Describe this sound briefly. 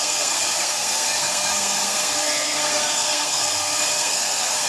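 CNC router spindle running with its bit cutting grooves into a wooden sheet: a steady whine and hiss of the spindle and cutting.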